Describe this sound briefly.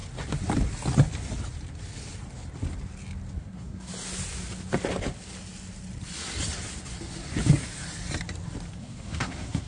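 A vehicle running with a steady low hum, with several knocks and thumps over it.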